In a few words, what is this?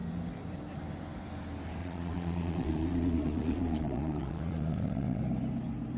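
car engine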